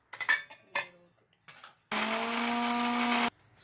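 A few metallic clatters of steel, then an electric mixer grinder runs in one short burst of about a second and a half and stops abruptly. It is grinding dry red chillies into coarse flakes in its steel jar.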